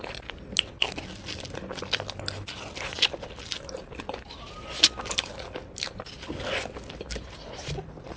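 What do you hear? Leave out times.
Close-miked eating: a person biting into and chewing soft, cream-filled, sugar-dusted donuts, with many irregular small clicks of mouth and food throughout.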